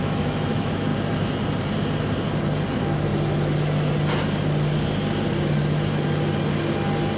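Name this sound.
tractor engine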